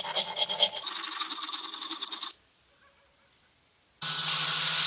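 A file scraping along a wooden handle in rapid strokes, stopping suddenly about two and a half seconds in. After a short near-silent gap, a loud steady hiss with a low hum starts.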